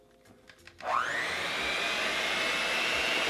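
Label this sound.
hand mixer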